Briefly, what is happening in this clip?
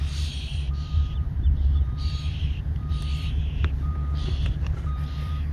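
Wind buffeting the microphone in a steady low rumble.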